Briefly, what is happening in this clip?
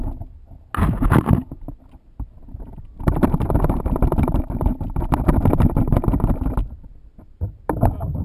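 Muffled water sloshing and churning around a Blade 350 QX3 quadcopter's camera after the drone has crashed into the spring, in irregular loud bursts.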